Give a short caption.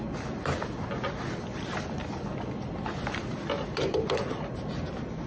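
Laptop being handled: drawn out of its padded sleeve and set down on a wooden desk, with fabric rustling and a few soft knocks.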